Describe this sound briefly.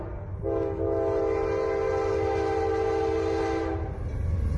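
Norfolk Southern diesel freight locomotive's air horn sounding a series of long blasts for a grade crossing as the train approaches.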